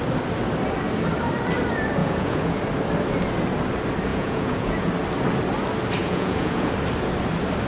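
Steady rain falling, an even hiss of water that holds level throughout.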